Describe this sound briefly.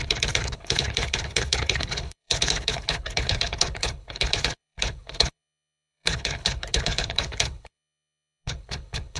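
Typewriter keystrokes clacking in quick runs as a line of text is typed out.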